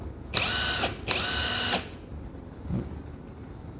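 KONSUN KX73001 cordless brushless impact wrench run with no load: two short trigger pulls in quick succession, each a high motor whine that rises as it spins up and then holds steady for under a second.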